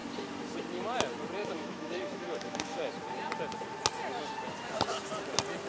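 A volleyball being struck during a rally: about four sharp slaps of hands and forearms on the ball, spaced a second or more apart.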